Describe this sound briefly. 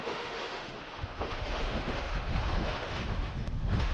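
Water splashing and sloshing as a person wades through shallow, muddy creek water.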